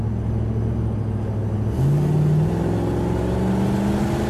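The 1968 Imperial Crown's 440 cubic-inch V8 pulling the car along, heard from inside the car. About two seconds in, the engine note jumps up and then rises steadily as it accelerates.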